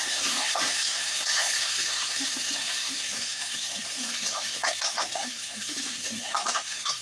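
Chopped okra frying in a stainless steel kadhai with a steady sizzle, while a spatula stirs it, scraping and clinking against the pan several times, mostly about five seconds in and near the end.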